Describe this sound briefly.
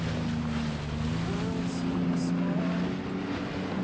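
Sea-Doo Fish Pro personal watercraft's three-cylinder engine running steadily at cruising speed, with water rushing under the hull.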